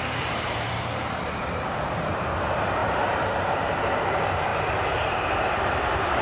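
Jet aircraft engine noise: a steady rushing sound over a low rumble, growing a little louder.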